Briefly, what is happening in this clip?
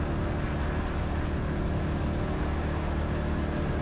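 Motorcycle riding at a steady speed: an even engine hum with road and wind noise, unchanging throughout.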